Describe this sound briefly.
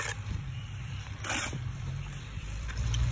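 Steel trowel scraping mortar onto brick as bricks are laid: two short scrapes.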